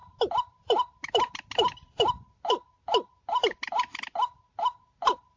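Recorded calls of paddy-field rails played as a bird-lure recording: a fast, even string of short calls, about three a second, each sliding down in pitch.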